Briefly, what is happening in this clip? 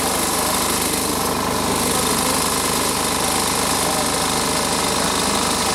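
An engine running steadily in a continuous drone, with people talking in the background.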